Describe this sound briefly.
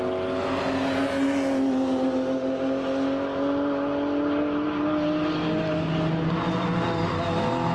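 Several race cars passing one after another through a corner, their engine notes overlapping and sliding up and down in pitch as they brake, shift and accelerate away.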